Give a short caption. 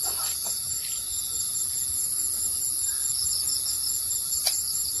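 Dusk chorus of insects: several steady, high shrill drones, some of them pulsing rapidly.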